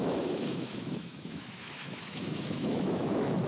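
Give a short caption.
Skis sliding over packed snow.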